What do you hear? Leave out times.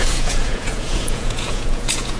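Trading cards flipped through by hand, a series of soft, irregular clicks and swishes as glossy card stock slides off the stack.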